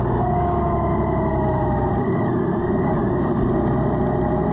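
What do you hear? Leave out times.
Honda Gold Wing DCT's flat-six engine running at road speed under a steady rush of wind and road noise, heard from the rider's seat. Its pitch rises and falls slowly as the speed changes.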